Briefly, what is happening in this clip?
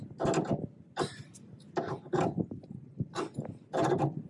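Screw-type tie rod end puller on a VW Bus's front tie rod end being tightened with a hand tool. A few scattered clicks.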